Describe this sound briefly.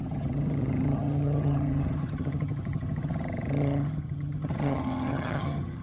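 Dirt bike engines running close by, their pitch rising and falling as the riders open and close the throttle climbing out of a river crossing.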